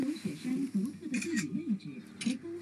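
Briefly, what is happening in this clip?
Indistinct, low-pitched voices talking throughout, muffled so that no words can be made out.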